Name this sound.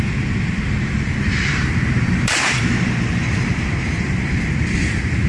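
pistol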